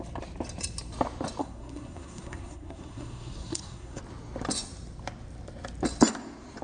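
Light clicks and knocks of plastic parts and cable being handled as a grinder pump's black plastic top housing is lowered into place, with one louder knock near the end. A steady low hum runs underneath.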